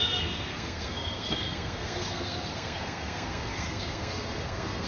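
Soft sounds of eating by hand: faint scattered clicks as fingers work rice and curry in a metal plate and the mouth chews. Beneath them runs a steady low outdoor rumble, with a few faint bird chirps.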